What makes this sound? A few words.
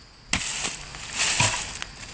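hoe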